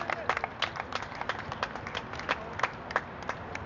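Spectators clapping for a goal just scored: separate sharp claps, several a second, thinning out near the end.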